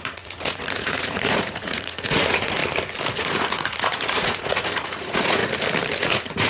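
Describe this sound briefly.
Plastic Lego parts bag crinkling as it is handled and torn open, with Lego Technic pieces clicking and clattering as they are poured out and sorted on a wooden table. The crinkling and clicking go on almost without a break.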